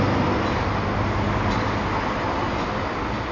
Rijeka, Croatia, Mlaka - Summer Street Soundscape
17 July 2008, 21:00